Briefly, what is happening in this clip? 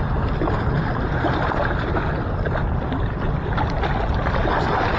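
Water lapping and splashing against shoreline rocks, with a low wind rumble on the microphone and a few scattered small clicks and splashes.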